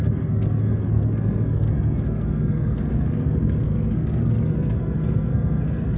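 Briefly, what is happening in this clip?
Steady drone of a vehicle's engine and tyres at an even speed, heard from inside the cab, with a few faint light ticks.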